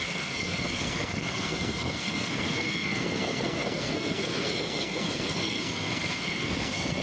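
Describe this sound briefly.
F-16C Fighting Falcon jet engines running on the ground at taxi power: a steady noise carrying a high, steady whine.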